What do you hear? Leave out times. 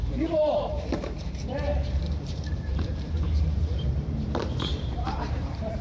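A hand-pelota (frontón a mano) rally.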